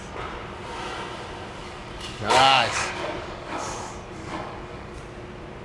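A man grunts once with strain about halfway through, a voiced effort sound that rises and falls in pitch as he pushes a heavy dumbbell press rep. Faint gym room noise sits underneath.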